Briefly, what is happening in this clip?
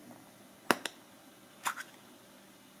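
A Kinder Surprise egg being opened by hand: sharp snaps and clicks as the chocolate shell breaks and the plastic toy capsule is popped open.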